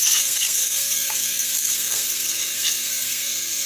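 Minced garlic sizzling in hot rendered pork fat in a wok, a steady hiss, with a few light scrapes of a wooden spatula stirring it as the garlic browns.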